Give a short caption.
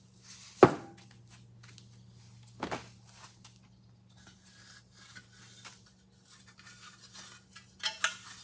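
Metal parts of a dry-sump oil tank knocking and clanking as they are handled and set down on a workbench.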